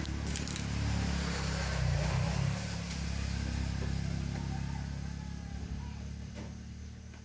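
A motor vehicle's engine passing by, growing louder to a peak about two seconds in and then slowly fading away.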